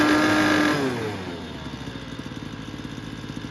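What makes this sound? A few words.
leaf blower engine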